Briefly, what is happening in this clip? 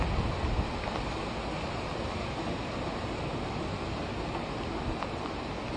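Hurricane-force wind and driving rain blowing steadily.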